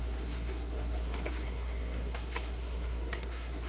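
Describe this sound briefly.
Irregular faint clicks and crackles of a crab picking at and eating chips, over a steady low electrical hum.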